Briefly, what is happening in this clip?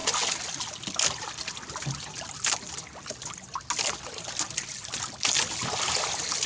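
Water trickling and splashing at the side of a small wooden outrigger boat as a fishing longline is pulled in by hand, with scattered sharp clicks and knocks.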